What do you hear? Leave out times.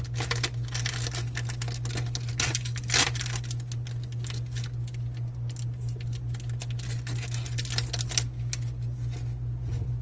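Thin plastic packet of eraser clay crinkling and tearing as it is opened and the clay pulled out.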